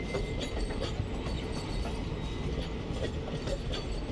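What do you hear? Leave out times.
Passenger coaches of an Indian Railways express rolling past: a steady rumble of steel wheels on the rails, with scattered clicks and knocks from the wheels and bogies.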